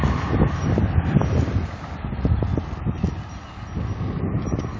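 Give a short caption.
Road traffic and wind noise heard through a phone's microphone while cycling.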